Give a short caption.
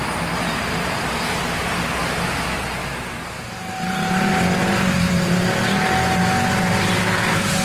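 Diesel locomotive running as it draws a passenger train slowly into a station.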